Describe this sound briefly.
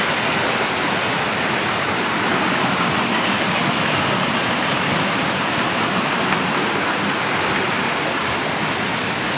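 Muddy floodwater rushing over rubble.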